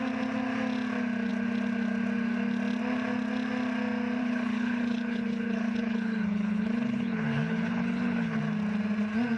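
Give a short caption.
DJI Phantom 2 quadcopter's motors and propellers humming steadily in flight, heard from the camera mounted on the drone.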